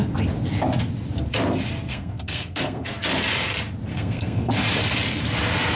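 Knocks on a wooden tabletop and the scraping rattle of a pile of small hard sweets being slid across it by hand, with the longest sliding noise in the second half.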